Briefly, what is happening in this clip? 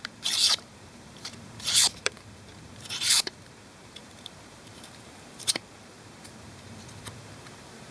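Victorinox One-Hand pocket-knife blade slicing through a strip of paper, about a dozen and a half short crisp cuts at irregular intervals. The factory edge, never sharpened, cuts the paper simply by being pushed forward.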